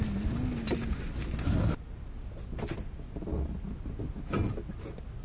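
Wind buffeting the microphone out on the open ice for about two seconds. It drops off suddenly to a quieter stretch inside a fabric ice-fishing shelter, where a few soft clicks and rustles come from handling the rod and reel.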